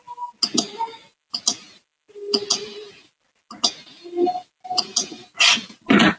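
Computer mouse clicking: about a dozen short, sharp clicks at uneven spacing, roughly one a second, the loudest about five and a half seconds in.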